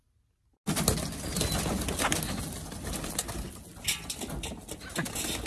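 A flock of backyard chickens clucking and flapping their wings as they scramble over dirt, starting suddenly about half a second in.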